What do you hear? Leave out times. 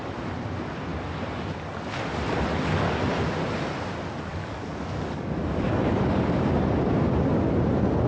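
Ocean surf with wind, a steady rushing that swells a little way in and stays strong.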